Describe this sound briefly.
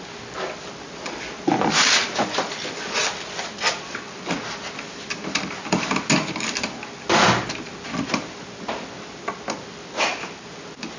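Scattered clicks, rustles and small knocks of hands working an electrical outlet and its wires into a wall box.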